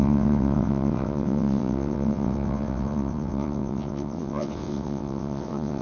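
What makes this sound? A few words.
puppy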